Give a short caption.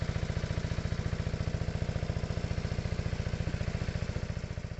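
Small engine-driven water pump starting: a few clicks.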